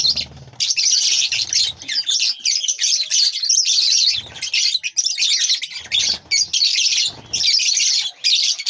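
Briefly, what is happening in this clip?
A flock of lovebirds chattering: a dense, unbroken mass of high, shrill chirps and twitters.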